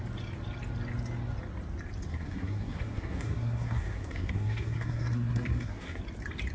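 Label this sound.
faucet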